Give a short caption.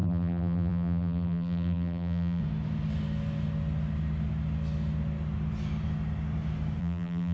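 Honda Africa Twin motorcycle engine idling steadily.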